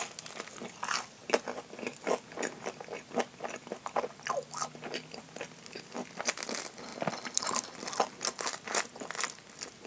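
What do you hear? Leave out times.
Bites and chewing of deep-fried Japanese curry bread (karē pan), the crumb-coated crust crunching with each bite.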